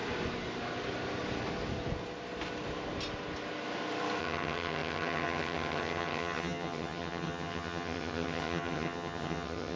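Wind rushing over the microphone in an uneven rumble and hiss, with a steady droning hum of several tones underneath.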